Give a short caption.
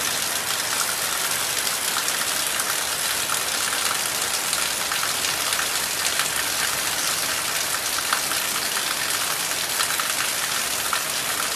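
Heavy rain falling steadily, a dense even hiss with no thunder or single loud events.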